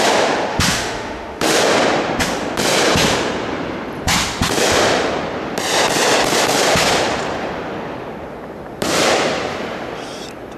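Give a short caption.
Aerial fireworks bursting overhead one after another, each a sharp bang that trails off.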